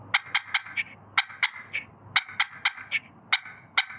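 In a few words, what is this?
turkey call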